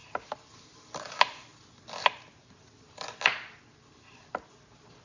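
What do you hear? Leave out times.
A kitchen knife slicing through an onion and striking a wooden cutting board.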